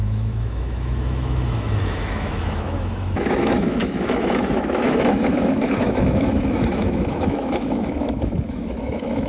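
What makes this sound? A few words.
ride-on toy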